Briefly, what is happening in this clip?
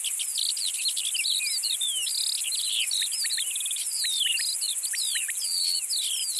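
Grassland insects stridulating in a steady high hiss, with a busy, unbroken stream of quick chirping notes layered over it.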